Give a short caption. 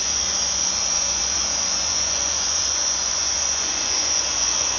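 Steady high-pitched chorus of crickets, with a low hum beneath it.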